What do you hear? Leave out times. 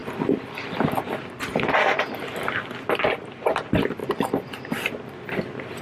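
Handling noise of a sewn fabric-and-vinyl zippered bag being turned right side out: irregular rustling and crinkling of the stiff material, with light clicks and jingles from the metal zipper pulls.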